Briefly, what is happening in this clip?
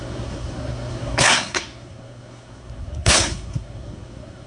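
Evanix Viper .30 calibre PCP air pistol firing shot after shot.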